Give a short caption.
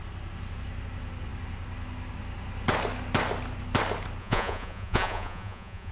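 A car engine running steadily.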